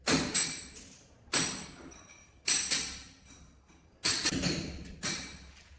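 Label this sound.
impact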